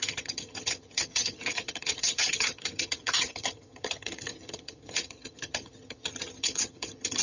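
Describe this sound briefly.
Metallised anti-static bag crinkling and crackling as it is unsealed and opened and a replacement laptop RAM module is taken out.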